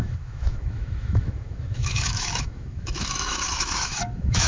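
Steel trowel scraping wet cement mortar along the top of a course of concrete foundation blocks in three strokes, the second the longest, trimming off the excess mortar squeezed out of the joints.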